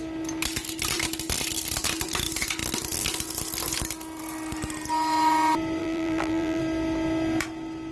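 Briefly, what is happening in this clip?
Hydraulic press running with a steady motor hum as the ram bears down.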